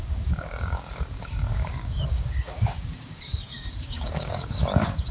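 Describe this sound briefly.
Horses galloping across a grass pasture, their hooves thudding dully under a steady low rumble.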